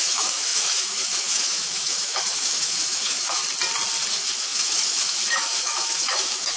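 Chopped onions sizzling in hot ghee and oil in a nonstick kadai while being stirred, with a few sharp scrapes and taps of the slotted spatula against the pan.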